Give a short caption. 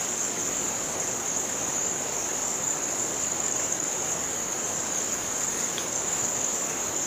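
Steady high-pitched insect chorus over a background hiss.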